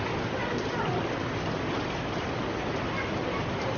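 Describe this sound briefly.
Heavy rain mixed with hail pelting a wet paved path: a steady, dense hiss with scattered sharper ticks.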